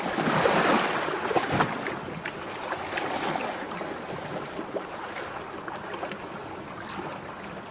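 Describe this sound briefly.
Sea waves.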